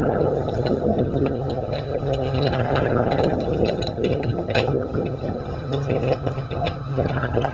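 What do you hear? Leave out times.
A diver's breathing heard underwater.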